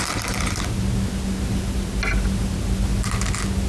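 Go stones clicking on a wooden Go board as moves are played: a quick run of clicks right at the start, a single click about two seconds in, and another quick run of clicks a little after three seconds.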